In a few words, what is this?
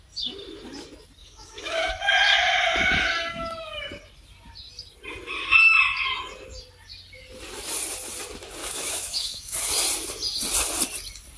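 rooster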